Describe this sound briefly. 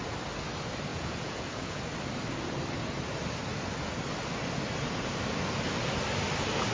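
Temperance River whitewater rushing down a rocky gorge.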